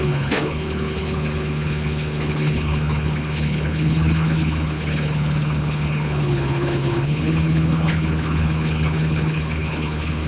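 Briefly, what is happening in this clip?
Diesel engine of a Komatsu PC40MR-2 mini excavator running steadily as the machine tracks and manoeuvres. Its note sags briefly several times under load.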